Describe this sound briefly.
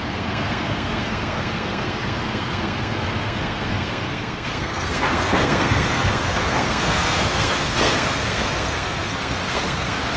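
Steady rushing noise of a landslide of mud and rock pouring down a wooded slope.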